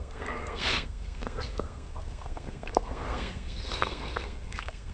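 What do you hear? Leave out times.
Close-miked chewing and mouth sounds of a man eating cabbage roll casserole, with a few sharp clicks and taps from the fork on the paper plate.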